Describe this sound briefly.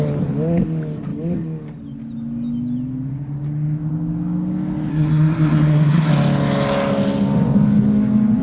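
Ferrari Challenge race cars' V8 engines running hard past on track.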